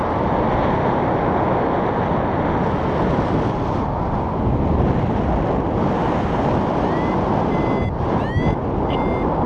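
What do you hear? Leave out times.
Wind rushing hard over the microphone in paraglider flight, with a variometer beeping in quick repeated pulses, its pitch sweeping upward now and then. The beeping signals that the glider is climbing in lift.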